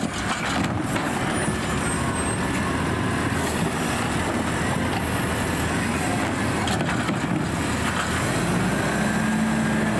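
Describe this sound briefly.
Automated side-loader garbage truck's diesel engine running and revving up and down several times, each time slowly rising and falling in pitch.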